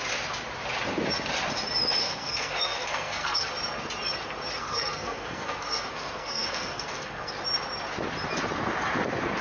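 Scrap steel and rebar clanking and scraping under an excavator's demolition attachment, a steady run of sharp metallic knocks with brief high squeaks throughout.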